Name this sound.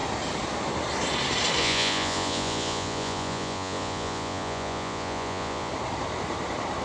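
train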